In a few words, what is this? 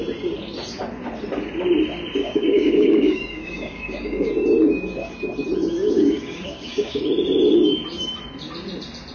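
pigeon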